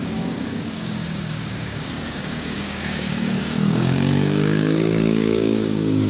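Street traffic, with a motor vehicle's engine passing close by: its engine note builds from about two and a half seconds in, is loudest for a couple of seconds, then fades near the end.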